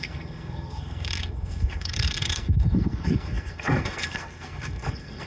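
Plastic garden-hose spray gun being fitted onto the hose's quick-release connector: a few clicks and knocks, the loudest about two and a half seconds in and another about three and a half seconds in, over a low steady rumble.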